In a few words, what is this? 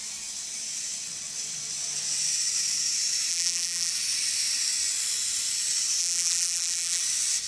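robot motor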